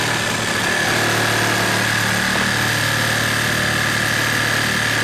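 Makita 36-volt brushless reciprocating saw on speed one, cutting steadily through a pressure-treated 4x4 timber post, running at an even pitch with a steady high whine.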